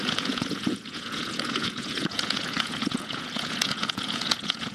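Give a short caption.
Whitewater pouring over a kayak pinned vertically in a river siphon, heard from a camera engulfed in the flow: a loud, steady rush of water that comes in abruptly.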